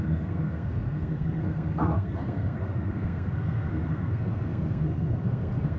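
Car driving at highway speed: a steady low rumble of tyre and engine noise.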